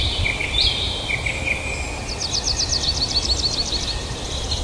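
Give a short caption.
Several birds calling over one another, with rapid trills and short chirps coming and going, over a steady low rumble with a few low thumps.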